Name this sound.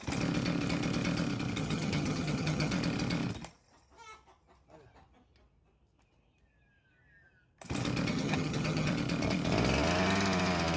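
chainsaw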